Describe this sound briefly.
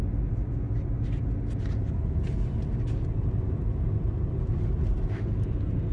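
Steady low road and engine rumble inside the cabin of a moving car, with a few faint clicks.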